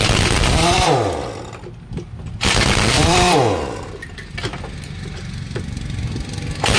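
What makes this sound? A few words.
impact wrench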